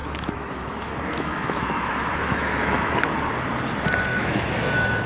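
School bus engine and road noise running steadily. About three and a half seconds in, a repeated high beep starts, roughly once a second.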